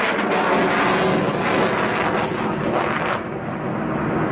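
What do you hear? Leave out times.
Jet noise from a USAF F-35A Lightning II's single Pratt & Whitney F135 turbofan as the fighter banks overhead. The noise is loud and rough.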